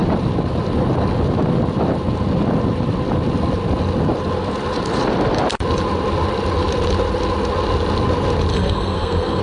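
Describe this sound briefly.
Wind buffeting the microphone of a camera mounted on a moving road bicycle, a steady low rumble with road noise.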